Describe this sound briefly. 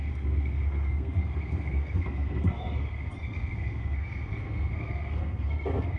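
Running noise heard inside the cab of a Tobu 50000-series electric train at speed.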